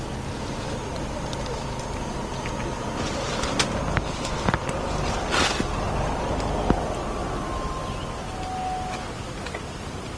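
Dry vegetation rustling and snapping, with a cluster of sharp cracks around the middle, over a steady outdoor background hiss.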